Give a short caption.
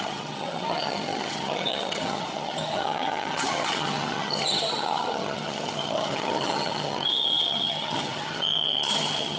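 Indoor volleyball game in a large echoing gym.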